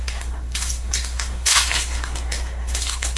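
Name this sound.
foil wrapper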